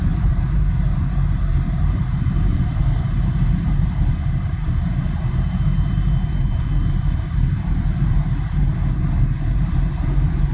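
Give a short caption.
Ship engines under way: a steady, low diesel rumble with a droning hum from a large container ship and the harbour tug escorting it.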